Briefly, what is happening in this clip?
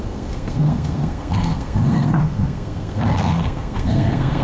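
Puppies play-fighting, giving repeated short, low growls with a few sharper yelps and scuffles in between.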